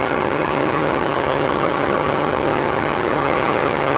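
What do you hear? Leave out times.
Boeing 757-200 climbing out after takeoff, heard from far off on the ground: the steady, even rushing noise of its two Rolls-Royce RB211 jet engines at climb power.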